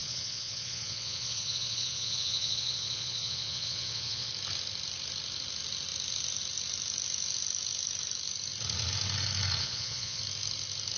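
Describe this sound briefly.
Small electric motors of a BuWizz-powered LEGO Technic RC truck running steadily: a high whine that wavers slowly in pitch over a low hum.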